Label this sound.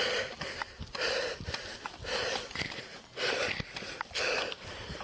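breathing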